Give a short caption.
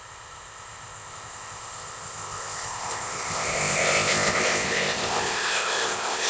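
Container freight train hauled by a DB Class 189 electric locomotive approaching and passing close by at speed.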